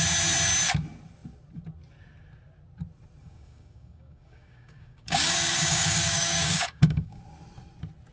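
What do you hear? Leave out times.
Cordless drill/driver fastening the brackets that anchor a galley cabinet to the van floor.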